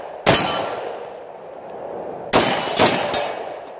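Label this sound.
pistol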